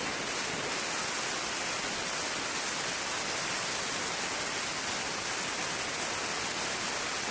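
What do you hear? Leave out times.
Steady rushing wind and road noise picked up from a moving car at speed, with no engine note standing out.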